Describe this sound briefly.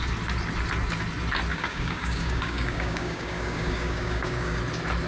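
Basset hounds close to the microphone, licking, mouthing and shuffling: scattered small wet clicks and smacks at an uneven pace, over a low steady hum.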